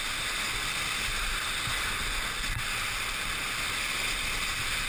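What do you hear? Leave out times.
Rushing river water around a kayak: a steady, even hiss of whitewater.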